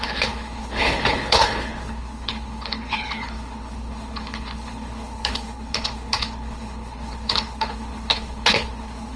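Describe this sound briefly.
Computer keyboard typing: runs of irregular key clicks with short pauses and a few harder strokes, over a steady low hum.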